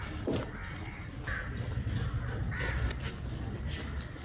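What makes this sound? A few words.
crow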